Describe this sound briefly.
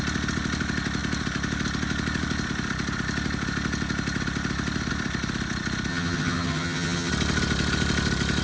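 Two-stroke bolt-on bicycle engine running steadily.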